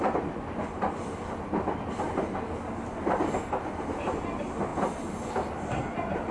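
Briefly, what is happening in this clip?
Meitetsu electric train running at speed, heard from inside the car: a steady rumble with the clickety-clack of wheels passing over rail joints, coming at irregular intervals.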